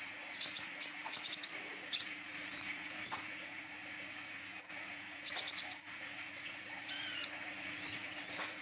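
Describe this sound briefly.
Caged Van Hasselt's sunbird (kolibri ninja) singing vigorously: quick runs of sharp high chips and short rising whistles in bursts.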